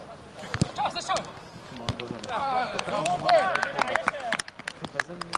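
Footballers' voices calling out across an outdoor pitch, with a few sharp knocks of a football being kicked, the first a little under a second in and several more near the end.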